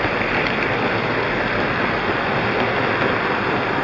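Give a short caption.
HO scale model train rolling along the track, picked up by a camera riding on the train.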